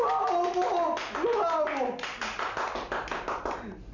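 Applause: many hands clapping quickly and steadily, dying away near the end. A high voice calls out over the clapping in the first half.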